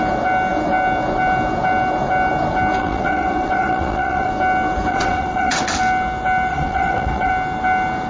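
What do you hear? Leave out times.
Railroad crossing warning bell ringing in an even, repeating pulse over the clattering of the funicular's moving haul cable, which sounds like road works.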